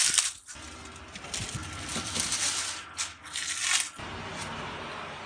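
Clear plastic wrap crinkling and tearing as it is pulled off a roll of wallpaper.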